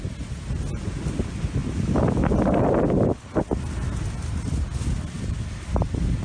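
Wind buffeting a phone microphone, a steady low rumble, with louder stretches about halfway through and again near the end.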